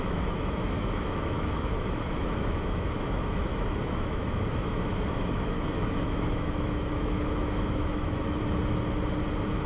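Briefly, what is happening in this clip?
Steady road noise of a car at highway speed, heard from inside the cabin: a constant low rumble of tyres and engine with no breaks.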